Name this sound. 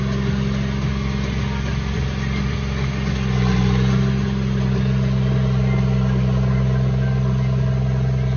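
tractor engine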